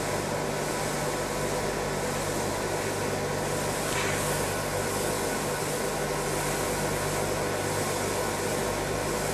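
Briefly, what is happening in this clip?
Bag filling and stitching packing machine running steadily: an even mechanical drone with constant low tones that does not let up.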